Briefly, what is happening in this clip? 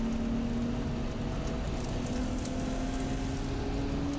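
Drift cars sliding through corners, their engines revving up and falling away with tyres squealing.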